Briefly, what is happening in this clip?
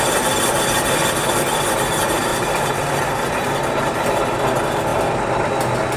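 Metal lathe running, turning a large steel air shaft with a cutting tool: a steady machine hum with the hiss of the cut.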